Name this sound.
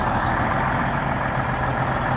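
truck engine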